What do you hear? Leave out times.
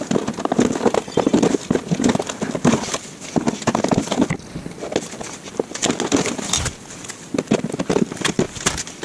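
Irregular clicks, knocks and scraping of plastic trim fasteners and hand tools as the front inner wheel-arch liner of a Renault Captur is worked loose and pulled out.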